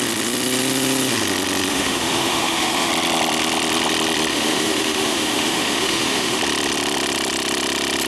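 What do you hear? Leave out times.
O.S. Pegasus FF-320 53 cc flat-four four-stroke glow engine running with its propeller.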